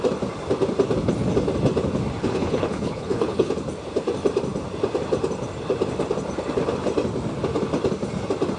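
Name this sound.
train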